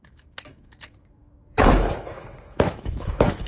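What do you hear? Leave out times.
Glock 43 9mm pistol firing a string of shots, recorded from close behind the shooter.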